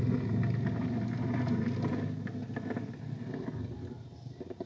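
Die-cast toy car's wheels rolling across a plastic surface: a low rumble that fades out about four seconds in, with a few small clicks.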